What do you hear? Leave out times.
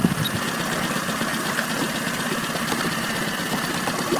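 A small boat motor running steadily, a low hum with a faint thin whine on top.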